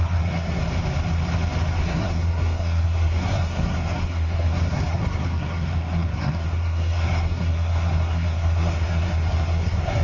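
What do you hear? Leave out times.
Kitfox light aircraft's engine and propeller droning steadily in level flight, with air rushing past the outside-mounted camera.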